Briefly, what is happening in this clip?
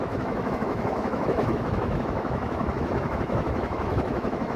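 Express train running at about 110 km/h, heard from an open coach door: a steady rush of wheels on rail and wind.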